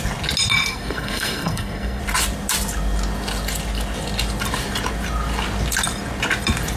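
Close-up eating sounds of cooked hermit crab: shell pieces cracked and pulled apart by hand and bitten, with scattered sharp cracks, the loudest about a half and two and a half seconds in, between soft wet chewing.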